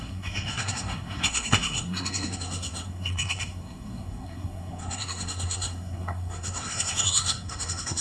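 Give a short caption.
Great tit nestlings calling in a nestbox, heard through a television's speaker: bursts of rapid, high-pitched chirping with short pauses between them.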